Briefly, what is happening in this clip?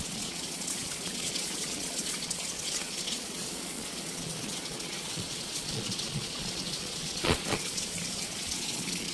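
Steady rain falling on a concrete courtyard and rooftops.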